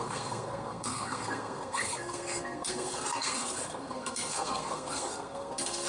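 Metal spatula stirring a thick chicken and potato curry in a large kadai, scraping and clinking against the side of the pot several times.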